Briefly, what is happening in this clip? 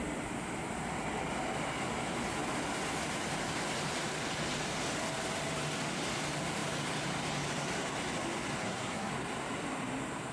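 A Kintetsu electric train moving on a track through the station.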